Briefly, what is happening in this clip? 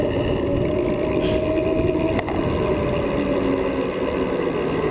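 Wind rushing over a camera mounted on a road bike riding at speed in a race.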